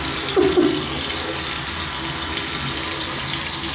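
Tap water running steadily into a sink, a constant hiss. Just under a second in come two short sounds that fall in pitch.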